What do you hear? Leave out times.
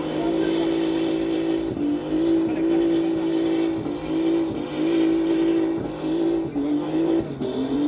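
Car spinning donuts with its rear tyres smoking: the engine is held at high revs in steady stretches, dipping and climbing again, with the hiss of spinning tyres underneath.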